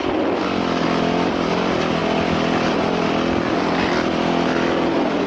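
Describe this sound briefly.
Dirt bike engine running hard along a trail, its revs rising and falling again and again with the throttle and gear changes.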